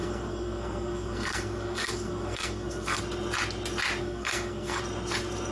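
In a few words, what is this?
simmering pot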